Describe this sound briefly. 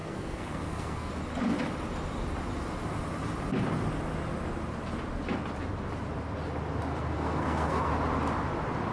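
Busy street ambience: a steady low traffic hum.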